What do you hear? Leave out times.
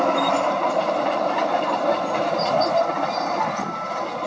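Heavy diesel earthmoving machinery running: a crawler bulldozer and dump trucks working.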